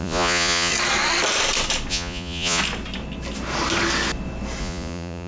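Pleated window shades being pushed up, a long noisy swish starting about half a second in, then a shorter one a few seconds later as the next shade goes up, with a few light clicks between them.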